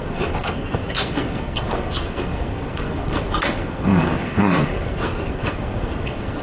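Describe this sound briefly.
Close-miked eating sounds: a man chewing with wet mouth clicks, smacks and crunches scattered through.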